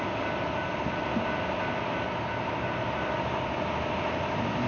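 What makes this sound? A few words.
vehicle engine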